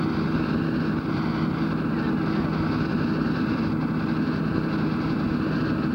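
Heavy truck diesel engine idling, a steady drone.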